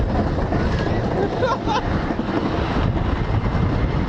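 Wooden roller coaster train running along its wooden track at speed: a loud, steady rumble and rush of wind noise. Short rider yells come about one and a half seconds in.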